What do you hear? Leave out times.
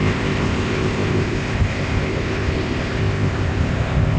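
Steady ventilation and machinery noise inside a ship's tank, with a constant hum and one held tone, as the air blower feeds fresh air through the flexible duct during enclosed-space work.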